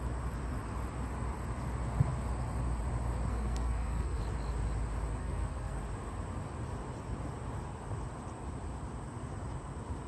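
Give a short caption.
Crickets and other night insects singing.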